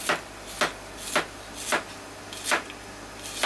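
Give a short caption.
Kitchen knife slicing fresh ginger root on a plastic cutting board.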